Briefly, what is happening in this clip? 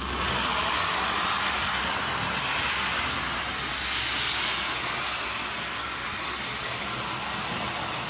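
Postwar Lionel 221 O-gauge toy steam locomotive running on three-rail track.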